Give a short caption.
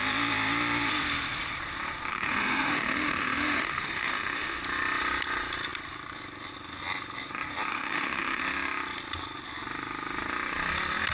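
Polaris Outlaw 500 quad's single-cylinder four-stroke engine running under way, its revs rising and falling as the rider works the throttle.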